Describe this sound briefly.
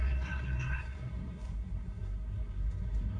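Diesel freight locomotive's multi-note air horn sounding for a grade crossing.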